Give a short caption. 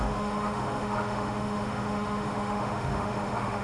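Steady low mechanical hum and rumble, like a running vehicle's noise.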